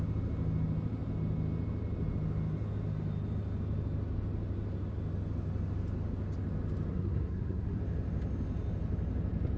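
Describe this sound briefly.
Pickup truck driving on a wet road, heard from inside the cab: a steady low drone of engine and road noise.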